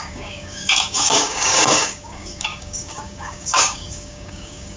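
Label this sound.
clicks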